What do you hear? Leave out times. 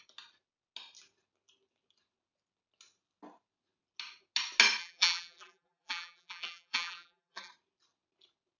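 Eating sounds: a metal spoon clinking and scraping in a glass dish, with wet chewing and lip smacking.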